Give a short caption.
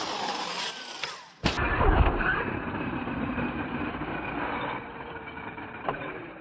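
Losi DBXL-E 1/5-scale electric RC buggy running at speed.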